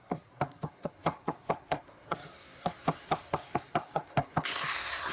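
Cleaver mincing garlic on a wooden chopping board: rapid, even knocks, about five a second. Near the end the knocks stop and water splashes as hands wash vegetables in a steel bowl.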